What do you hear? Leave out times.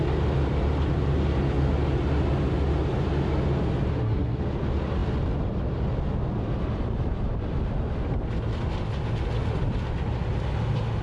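A heavy engine running steadily at a sugarcane loading yard, with wind buffeting the microphone.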